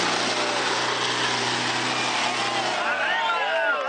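Off-road 4x4 engine held at high revs with tyres spinning in loose dirt and rock, a steady loud roar. About three seconds in the engine eases off and several people start shouting.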